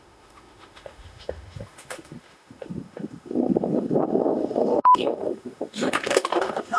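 A person's breathy, wordless vocal sounds fill the second half, loud and irregular. A short high beep sounds about five seconds in.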